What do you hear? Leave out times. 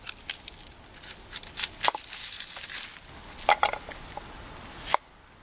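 An onion being peeled by hand with a knife, its dry papery skin tearing and crinkling.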